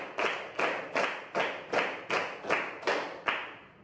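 A class of schoolchildren clapping together in unison, a steady beat of about two and a half claps a second, as part of a clapping game. The clapping stops about three and a half seconds in.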